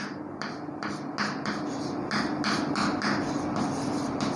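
Chalk writing on a chalkboard: a quick series of short taps and scrapes, about three a second, as each letter is stroked on.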